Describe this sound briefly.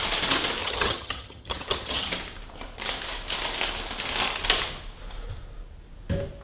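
Sterile surgical glove packet being peeled open and its paper wrap unfolded and handled: a continuous run of crinkling and rustling paper broken by many small taps and clicks.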